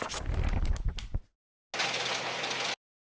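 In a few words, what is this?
paper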